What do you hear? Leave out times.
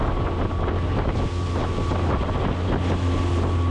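Small outboard motor on a 12-foot aluminum boat running at speed, its engine note shifting a couple of times, with wind buffeting the microphone and water splashing against the hull.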